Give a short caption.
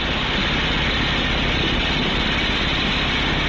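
Air hammer on a truck-mounted drill rig pounding a 18-inch hole through solid rock: a loud, steady, unbroken noise with an engine running beneath it.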